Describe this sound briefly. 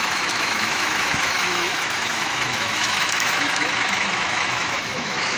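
Double-decker tour bus's diesel engine running steadily close by, a constant even noise with street sounds around it.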